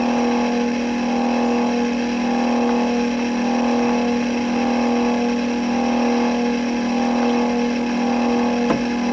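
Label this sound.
incubator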